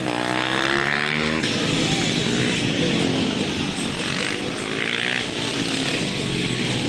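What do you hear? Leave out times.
Supermoto motorcycles lapping a kart track, engines revving up and dropping back again and again as the riders brake into the corners and accelerate out through the gears.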